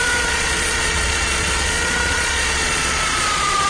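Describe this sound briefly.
MJX F45 radio-controlled helicopter's electric motors and rotors whining close to its on-board camera, the pitch wandering up and down.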